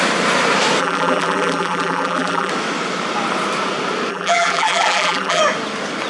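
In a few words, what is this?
animal call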